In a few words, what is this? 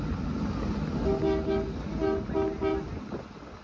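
vehicle horn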